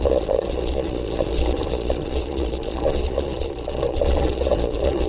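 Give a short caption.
Steady rumble and rattle from a road bike climbing, picked up by a handlebar-mounted camera: tyre noise off the tarmac and vibration through the bars, with many small rattles throughout.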